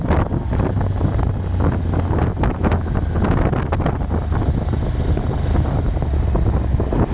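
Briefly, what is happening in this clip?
Moto Guzzi Bellagio's air-cooled V-twin engine running steadily under way on the move, heard with heavy wind noise buffeting the microphone.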